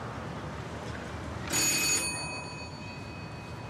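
A single bright metallic bell-like strike a little under two seconds in. Its tones ring on and fade over about two seconds against faint room noise.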